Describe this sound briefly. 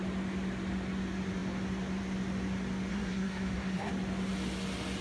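Woodworking machinery running with a steady mechanical whir.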